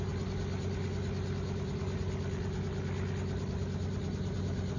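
Robinson R44 helicopter running on the ground at idle: a steady, loud piston-engine drone while the main rotor turns slowly.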